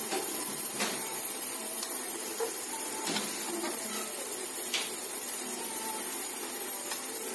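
Steady hiss of a pot of sauce with meat and fish cooking on the stove, with a few light clicks of a spoon against the metal pot about one, three and a half and five seconds in.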